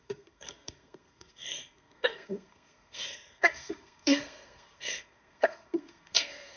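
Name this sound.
hiccup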